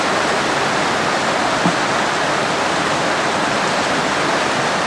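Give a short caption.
A steady, even hiss with no distinct events.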